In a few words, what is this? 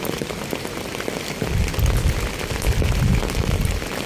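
rain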